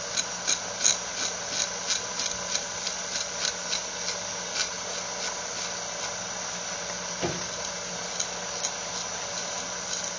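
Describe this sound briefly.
A freshly sharpened steel knife blade scraping through beard hair in short shaving strokes.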